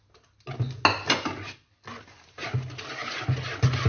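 A wire hand whisk in a mixing bowl of almond-cake batter: a few clinks and knocks against the bowl, then from about two seconds in a fast, steady whisking that beats melted butter into the batter.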